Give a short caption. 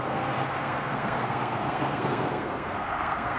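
Continuous motorway traffic passing beneath: tyre noise and diesel engines of heavy lorries, including Scania trucks, along with vans and cars.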